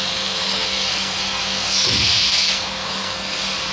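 Short burst of compressed-air hiss from a paint spray gun on an air hose, about two seconds in, over a steady low hum in the paint shed.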